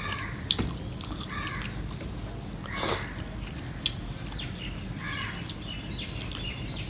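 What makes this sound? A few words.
crow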